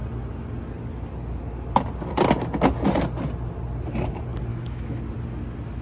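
A VHS cassette pushed into a VCR: a sharp click, then a quick run of plastic clicks and clunks over about a second and a half as the loading mechanism takes the tape in, and a lighter click about a second later. A steady low hum lies underneath.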